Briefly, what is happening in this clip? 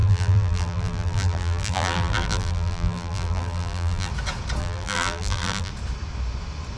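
Black plastic drain pipe and fittings being handled and pushed together in a dirt trench.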